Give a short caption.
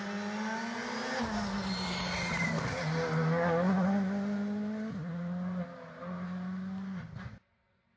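Rally car engines heard approaching up a twisty stage, revs rising and falling over and over with the gear changes and braking, growing louder as each car nears.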